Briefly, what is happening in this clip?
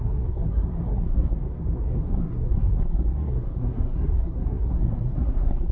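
Steady low rumble of a car driving on the road, heard from inside the cabin.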